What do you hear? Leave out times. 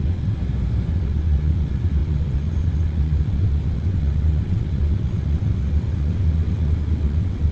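Steady low rumble of jet airliner cabin noise in cruise flight, heard from inside the passenger cabin.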